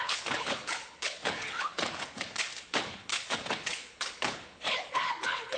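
A step team stepping on a stage floor: fast, tightly rhythmic foot stomps and hand claps, several sharp hits a second. Voices call out briefly near the start and again about four and a half seconds in.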